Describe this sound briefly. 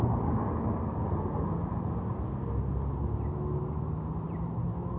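Road traffic.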